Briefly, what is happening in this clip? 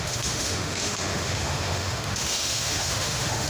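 Dry fallen leaves crackling and rustling: scattered light crunches.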